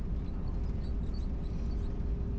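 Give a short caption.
Cabin noise of an Airbus A319-112 rolling on the ground just after landing: a steady, loud low rumble from the landing gear on the pavement and the idling CFM56 engines, with a faint steady hum over it.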